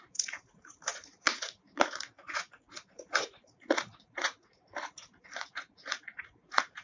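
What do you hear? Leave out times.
Close-miked chewing and biting of food.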